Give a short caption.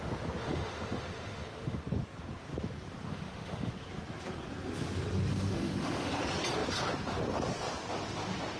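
Wind buffeting the microphone over outdoor road traffic noise.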